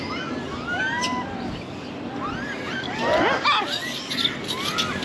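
Japanese macaques calling: many short, arching calls that rise and fall, overlapping from several animals, with a louder tangle of calls about three and a half seconds in.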